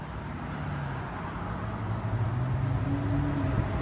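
A vehicle running close by: a low, steady drone with a broad rushing noise that grows gradually louder, and a higher held tone joining about three seconds in.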